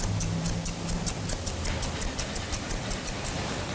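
Grooming chunkers (wide-toothed thinning shears) snipping faintly through a dog's coat: a quick, regular run of light clicks, about four or five a second.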